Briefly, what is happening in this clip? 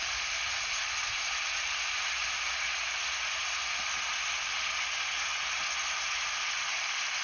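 Shrimp, carrots and yard-long beans sizzling in oil in a frying pan, with a steady frying hiss, while a metal spatula stirs them, scraping and tapping the pan now and then in sharp clicks.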